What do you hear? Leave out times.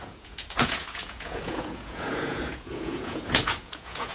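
Scattered sharp clicks and knocks with soft rustling, from someone moving about and handling things in a cluttered room.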